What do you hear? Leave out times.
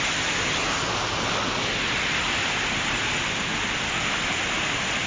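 River rapids rushing over rocks: a steady, unbroken noise of fast-flowing water.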